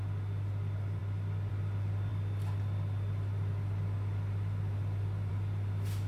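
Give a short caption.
Metal tongs and utensils clinking and scraping against a metal pan now and then, over a steady low hum.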